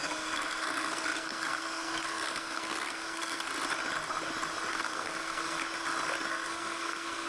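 Electric hand mixer starting up and running at one steady speed, its beaters whisking a liquid egg-and-cream quiche filling in a glass bowl; a steady motor whine over a whirring hiss.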